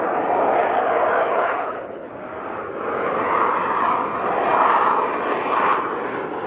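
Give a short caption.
Twin General Electric F404 turbofans of a Swiss Air Force F/A-18C Hornet in a display flight, a loud jet noise that swells and fades as the jet manoeuvres.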